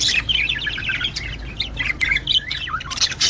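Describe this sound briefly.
A flock of budgerigars chattering and warbling: a dense, unbroken run of quick chirps and squawks.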